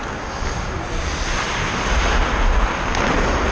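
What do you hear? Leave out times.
Hockey skates scraping and carving on the ice as the camera wearer skates, over a low rumble of wind buffeting the body-worn camera, with a few sharp knocks of sticks or puck on the ice.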